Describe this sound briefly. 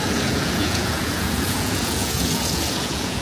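Steady city street noise of traffic passing on a wet road, an even hiss of tyres and engines.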